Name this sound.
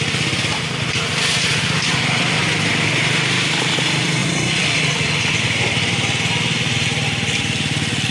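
motor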